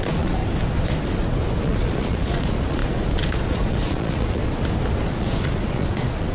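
Hands pressing and handling an EVA-foam-covered cardboard box, giving a few scattered sharp clicks and taps over a steady background hiss.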